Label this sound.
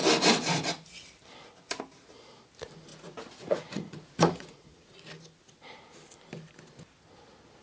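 hand saw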